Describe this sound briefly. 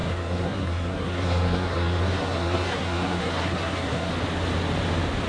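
Water rushing along the hull of a diesel trawler yacht underway, with wind buffeting the microphone over a steady low engine hum.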